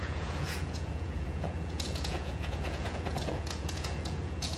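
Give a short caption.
Chihuahua rummaging in a felt snuffle mat, nosing and pawing through the flaps for treats: scattered small clicks and rustles over a steady low hum.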